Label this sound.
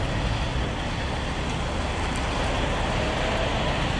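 fire engine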